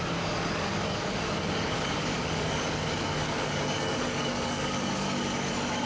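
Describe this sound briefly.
John Deere 8345R tractor's diesel engine working hard under heavy load, held at steady high revs as it drags a weight-transfer pulling sled.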